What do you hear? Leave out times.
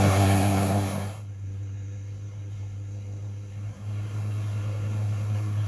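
Case Magnum 7240 Pro tractor's six-cylinder diesel engine running steadily under load while pulling a seed drill across a field.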